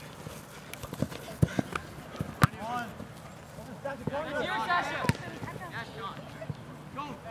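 Soccer players shouting to each other, with a longer call from several voices about four to five seconds in. Several sharp knocks of a soccer ball being kicked cut through, the loudest about one and a half and two and a half seconds in.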